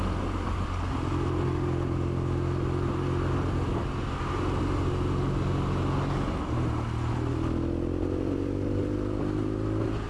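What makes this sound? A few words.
motorcycle engine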